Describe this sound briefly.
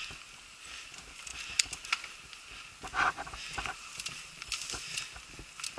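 Mountain bike riding over a dirt forest trail, heard from the rider's own bike: a steady rattle of tyres and frame with many small clicks and knocks.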